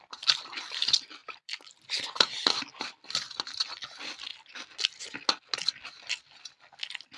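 Close-up eating sounds: crunchy chewing in a quick, irregular run of crackles, mixed with fingers kneading rice on a steel plate.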